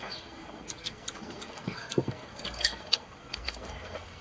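Irregular small clicks and taps of chopsticks against ceramic bowls while eating, with two sharper clicks about halfway through.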